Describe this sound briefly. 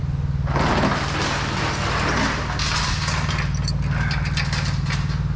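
A steady low engine hum runs throughout.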